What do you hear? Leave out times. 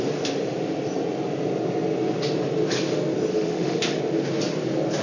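Footsteps: soft scuffs and taps at a walking pace over a steady low hum.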